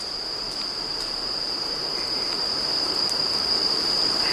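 Crickets trilling in one steady, unbroken high tone, over a low hiss with a few faint crackles from a small wood fire in a stainless steel fire box.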